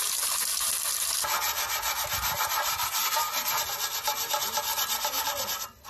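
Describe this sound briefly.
Metal scouring pad scrubbing old paint and corrosion off a metal fan blade: a steady rasping rub.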